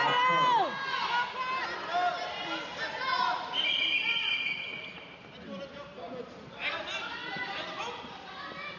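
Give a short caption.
Shouting voices over a full-contact karate bout, with thuds of kicks and punches landing.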